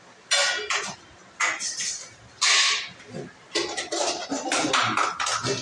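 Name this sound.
animal call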